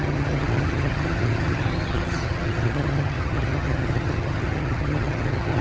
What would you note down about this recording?
Park near 170th Street. Birds can be heard singing, cars, trucks and motorcycles pass in the background. Car alarms are heard, heavy ambient noise. Car alarm sound in the background, at the end a plane passing.